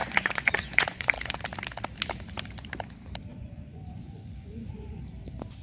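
A small group clapping, the individual claps quick and uneven, cutting off suddenly about three seconds in. After that, faint outdoor background with a few bird chirps.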